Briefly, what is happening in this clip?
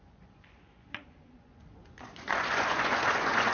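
Two sharp snooker-ball clicks.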